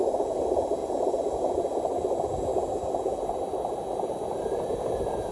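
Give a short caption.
Radio-controlled model dump truck's electric motor and gearbox running, a steady noisy drone with a faint whine that rises and falls as it drives.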